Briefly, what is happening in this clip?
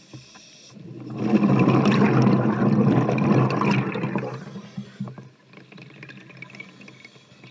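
A scuba diver breathing on an open-circuit regulator, heard through an underwater camera's microphone.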